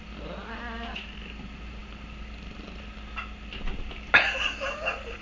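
Oriental Shorthair cat meowing: one drawn-out, wavering meow about half a second in, then louder, close-up meows mixed with rustling from about three and a half seconds in.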